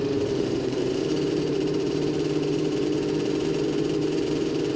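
Several 50cc two-stroke youth motocross bike engines idling steadily side by side at the starting gate, held waiting for the start.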